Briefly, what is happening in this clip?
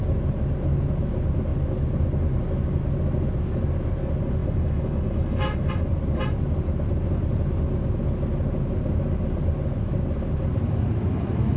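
Caterpillar C13 diesel engine of a NABI 416.15 transit bus running, heard from on board as a steady drone with a hum.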